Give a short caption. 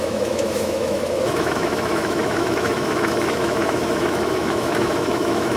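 Gas camping stove burner running steadily under a pot of instant ramen noodles at a rolling boil.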